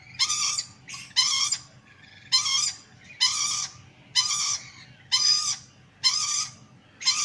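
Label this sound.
cockatoo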